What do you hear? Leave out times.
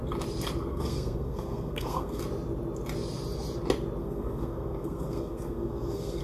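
Broccoli being bitten and chewed: scattered crunching clicks.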